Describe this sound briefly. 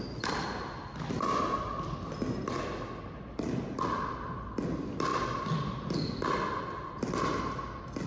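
Pickleball doubles rally.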